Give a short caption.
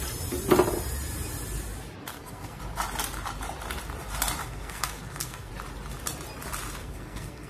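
Hot oil sizzling in a frying pan as potato fries are lifted out with a wire strainer.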